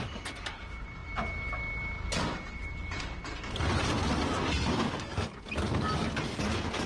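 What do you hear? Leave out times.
Scrap metal clanking and banging as pieces are pulled off a trailer and dropped, over the low running of heavy yard machinery.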